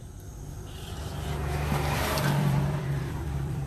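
Low engine hum that swells about a second in and fades toward the end, as of a motor vehicle going by.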